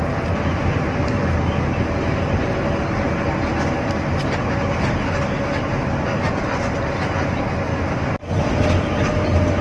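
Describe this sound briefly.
Steady cabin drone of an intercity bus on the move: engine and tyre rumble.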